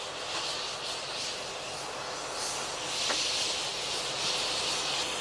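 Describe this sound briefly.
Narrow-gauge steam locomotive No. 2 Prince, a small George England saddle-tank engine, hissing steam steadily as it moves slowly off with its train.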